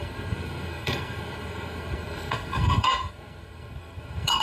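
Stainless steel pot lid clanking against the rim of a stainless stockpot as it is handled and set on, with a cluster of sharp ringing metal clinks midway and another near the end.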